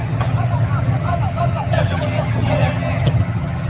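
Footballers shouting and calling to each other across the pitch over a steady low hum, with the sharp thud of a ball being kicked about three seconds in.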